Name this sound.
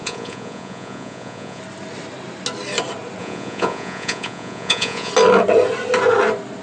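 stirring spoon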